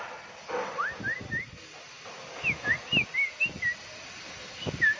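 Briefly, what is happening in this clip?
Bulbul whistling clear, liquid notes.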